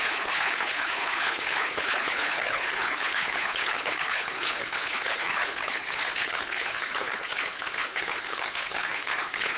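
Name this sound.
applause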